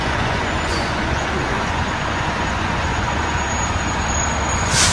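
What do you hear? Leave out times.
Fire truck's engine running steadily as the aerial ladder truck creeps slowly through a tight turn.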